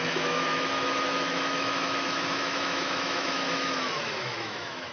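Electric stand mixer running fast with a steady motor whine, its whisk beating eggs into creamed butter and sugar for cake batter. About four seconds in it is switched off and winds down, its whine falling in pitch as it fades.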